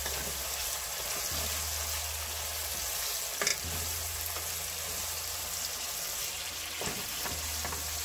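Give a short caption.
Sliced onions sizzling in hot oil in a nonstick pot, being lightly fried while a wooden spatula stirs them. The spatula taps and scrapes against the pan now and then.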